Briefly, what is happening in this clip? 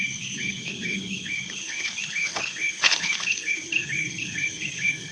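Insects chirring steadily in two high, even tones.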